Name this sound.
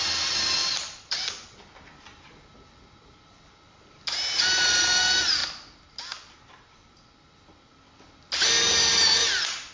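drill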